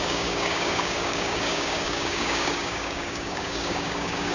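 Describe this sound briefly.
Wind noise and small waves lapping at a grassy marsh shoreline, a steady rushing hiss with a low steady motor hum underneath.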